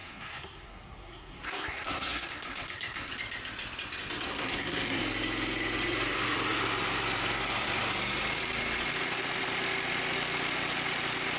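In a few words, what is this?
small gas engine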